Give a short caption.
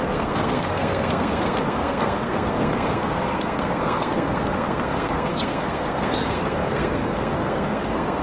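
A flock of house sparrows at a seed feeder.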